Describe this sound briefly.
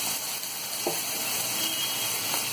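Ridge gourd chutney sizzling softly in a hot nonstick pan, the oil separating from the cooked-down paste; the gas has just been turned off.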